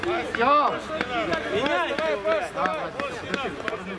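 Voices calling and shouting across an outdoor football pitch during play, with several short sharp knocks among them.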